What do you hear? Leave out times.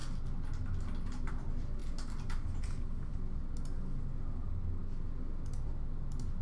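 Computer keyboard typing and clicking.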